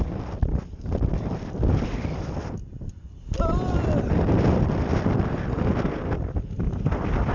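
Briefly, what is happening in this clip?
Wind rushing over the microphone and BMX tyres rolling on the track surface as the bike is ridden at speed.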